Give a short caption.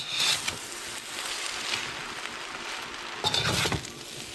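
Stir-fried noodles, shrimp, bok choy and egg sizzling in a hot wok while they are tossed, with a metal spatula scraping and clinking against the wok again and again.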